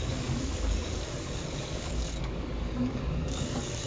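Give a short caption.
Steady low rumble and hiss of wind and sea around a small boat, with the mechanical whir of a large spinning reel being cranked as a hooked fish is played.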